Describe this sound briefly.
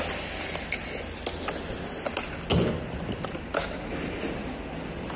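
Skateboard wheels rolling on smooth concrete, broken by a series of sharp wooden clacks as boards are popped and land.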